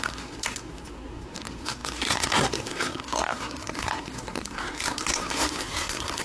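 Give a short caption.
Clear plastic shrink wrap being torn and crumpled off a sealed hockey card hobby box, in irregular crinkles and sharp snaps.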